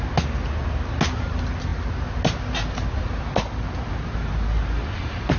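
Small hatchet chopping into a wooden branch: five sharp blows, one to two seconds apart, the first one lighter.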